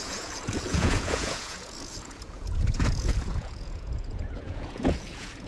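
Choppy water slapping against a boat's hull in irregular swells, with wind buffeting the microphone.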